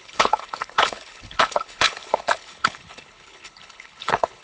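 Steel rock hammer striking and splitting hard stream rocks: a run of sharp cracking knocks about every half second, then one more blow near the end. The rocks are being broken open to look for fossils inside.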